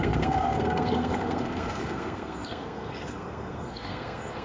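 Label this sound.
vehicle engine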